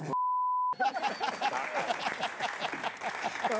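A censor bleep: one steady, high beep about half a second long, a little under half a second in, that blanks out the man's words while it lasts. Loud, excited voices follow it.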